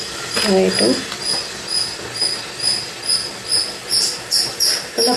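A cricket chirping steadily, about two to three short high chirps a second. A person's voice is heard briefly about half a second in and again near the end.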